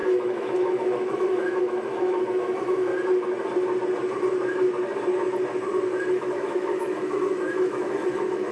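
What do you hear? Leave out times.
1/8 scale RC hydraulic excavator's metal crawler tracks and drive running steadily, with a constant mechanical hum.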